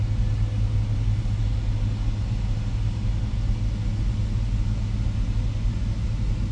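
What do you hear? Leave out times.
Case IH combine harvester running steadily while harvesting soybeans, a continuous low engine and threshing rumble that holds an even pitch and level.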